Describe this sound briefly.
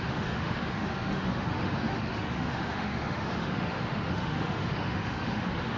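Steady road and engine noise inside the cabin of a car driving at speed on an asphalt road, a deep, even rumble of tyres and engine.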